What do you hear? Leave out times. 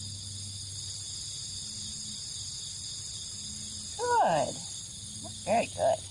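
Steady high-pitched chorus of insects chirring in the background, with a few short spoken dog commands breaking in.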